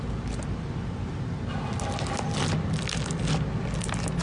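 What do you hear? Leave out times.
Slime squeezed and kneaded by hand.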